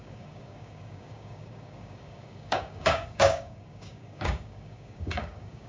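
About six sharp, irregular knocks and taps on a vinyl-tiled floor as loose deco tiles and a utility knife are set down and footsteps move off across it, starting about halfway through.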